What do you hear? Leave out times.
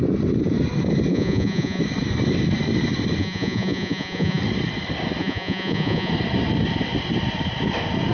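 JR East 701 series electric train at a platform.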